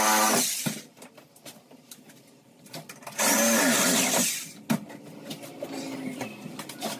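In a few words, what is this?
power tool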